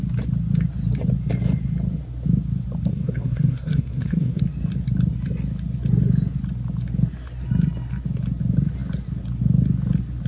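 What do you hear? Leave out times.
Mother cat purring very loudly and steadily while licking her newborn kittens, with small wet licking clicks.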